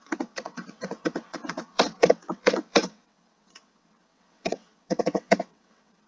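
Computer keyboard typing: a quick run of keystrokes for about three seconds, the last few strokes loudest, then a pause and a short cluster of keystrokes later on.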